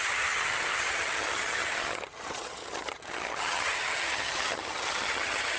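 Untreated soybeans pouring from a 25 kg sack into the drum of a GEPETTO seed treater: a steady rushing hiss that thins out briefly about two to three seconds in.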